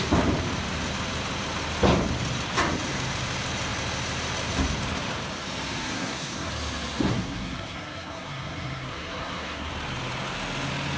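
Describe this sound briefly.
Peterbilt 320 garbage truck's diesel engine running at a low, steady idle while the truck creeps along the curb.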